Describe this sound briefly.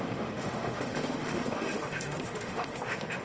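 Ducks quacking in short, irregular calls.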